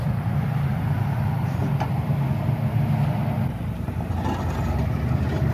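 Forklift engine running steadily at low revs while it handles a load, with a few faint metallic clicks.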